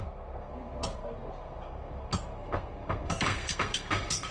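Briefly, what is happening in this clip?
Irregular metal clinks and taps as steel padlock parts are handled and fitted together by hand, some ringing briefly.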